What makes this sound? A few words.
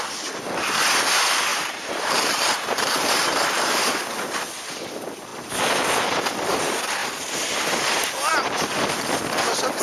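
skis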